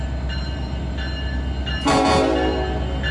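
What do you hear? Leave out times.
Union Pacific diesel freight locomotive's air horn sounding seven blasts, each a chord of several tones.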